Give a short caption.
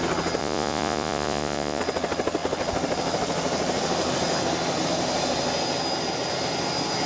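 Turbine helicopter idling on the pad with its main rotor turning: a steady running sound with a thin high whine over it, unchanging throughout.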